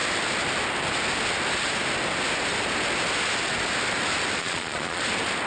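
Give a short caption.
Steady, loud rush of wind over the onboard GoPro's microphone as an FPV flying wing flies through the air. There is no clear motor tone.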